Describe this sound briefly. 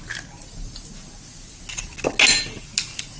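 A few short, sharp clicks and knocks of a spoon against plastic bowls as ingredients are added to a plastic mixing bowl.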